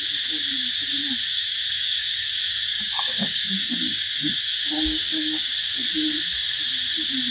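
A steady, high-pitched chorus of insects, with faint, short, low sounds scattered through it.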